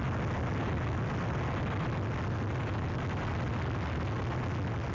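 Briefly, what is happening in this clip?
Harsh noise wall: a dense, unchanging wall of static noise with a heavy low rumble underneath, holding one even level without breaks.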